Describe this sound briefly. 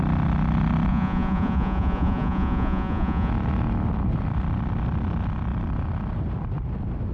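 Motorcycle engine accelerating through the gears.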